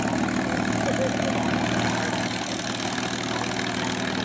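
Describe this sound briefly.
North American P-51D Mustang's Packard Merlin V-12 engine running at a steady idle as the fighter taxis, with its propeller turning over.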